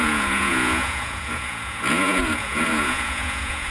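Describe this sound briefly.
Motocross dirt bike engine revving hard and shifting up through the gears, the throttle rolled off and opened again over and over. Heard from the helmet-mounted camera, with wind noise throughout.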